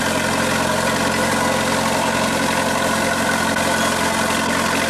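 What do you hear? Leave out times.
Steady engine hum of an irrigation sprinkler machine running, with the hiss of water spraying from its overhead boom.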